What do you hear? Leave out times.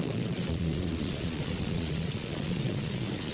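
Steady rain with a low rolling rumble of thunder underneath, from a rain-and-thunder ambience track.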